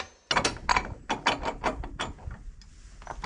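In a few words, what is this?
hammer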